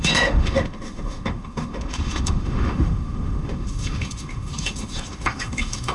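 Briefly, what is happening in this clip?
Knocks, clicks and clatter of camp gear being handled and set down on a foam floor mat: a portable propane heater and stove arranged and a pot set on the stove.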